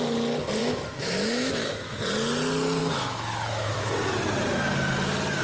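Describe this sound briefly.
Mud bog buggy's engine revving hard through a mud pit, its pitch swinging up and down several times with brief lifts of the throttle.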